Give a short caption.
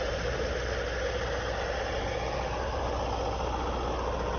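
Small tractor's engine running steadily as it drives across a slope.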